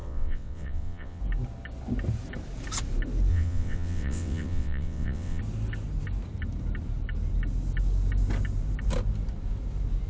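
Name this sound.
turn signal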